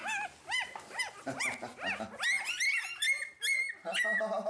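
Newborn golden retriever puppies squealing and whining: many short, high cries that rise and fall, in quick succession from several pups at once. The pups are hungry and calling as their mother comes to nurse them.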